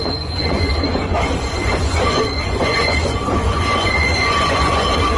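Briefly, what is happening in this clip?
Sri Lanka Railways Class S14 diesel multiple unit passing slowly at close range.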